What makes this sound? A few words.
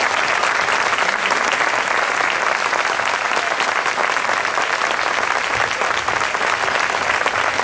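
applause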